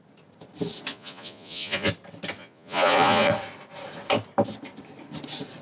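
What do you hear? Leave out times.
Craft tools and card stock handled on a tabletop: irregular clicks and knocks as a steel ruler is put down and a plastic scoring board is set in place.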